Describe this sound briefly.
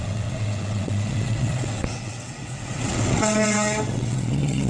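Heavy diesel trucks running at low speed as they pass.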